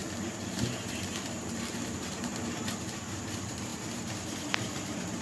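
Egg frying in a wok on a gas hob: a steady hiss from the frying and the burner flame, with one sharp tick about four and a half seconds in.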